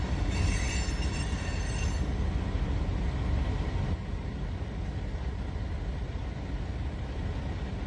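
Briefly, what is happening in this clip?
Freight train rolling past: a steady rumble of rail cars on the track.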